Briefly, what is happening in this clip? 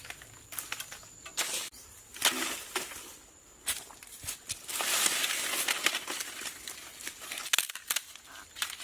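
Dry leaves rustling and crunching and dry twigs snapping as sticks are gathered and laid for a small campfire: an uneven run of sharp cracks and scrapes.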